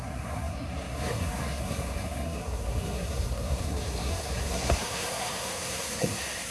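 F198 mini quadcopter drone flying overhead, its propellers making a steady hum over a low rumble. A sharp click about five seconds in, the loudest moment, and a softer one just over a second later.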